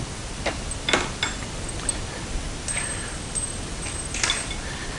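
A few light metallic clinks and taps from loose steel hardware, the crane ram's mounting bolt and its parts, being handled. One strike leaves a thin high ring.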